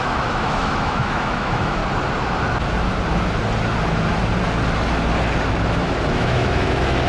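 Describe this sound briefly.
City-street traffic with buses passing on a wet road: a steady wash of tyre and engine noise.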